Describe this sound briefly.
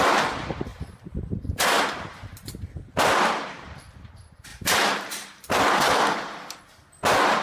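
Gunfire from handguns.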